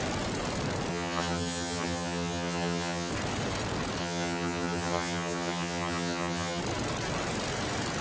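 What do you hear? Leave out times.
Harley-Davidson motorcycle being ridden, its engine mixed with heavy wind rush on the phone's microphone: a loud, steady noise that does not let up.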